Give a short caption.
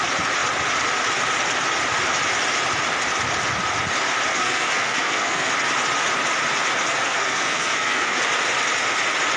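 Heavy rain falling on reeds and foliage as a steady, loud hiss.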